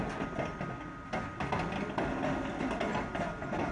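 Large crawler excavators working: irregular metallic clanks and knocks over a steady high whine and low machinery rumble.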